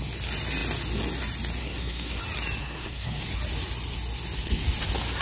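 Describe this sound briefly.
Meat sizzling on the wire grate of a charcoal grill, a steady hiss, over a strong low rumble, with a couple of louder knocks.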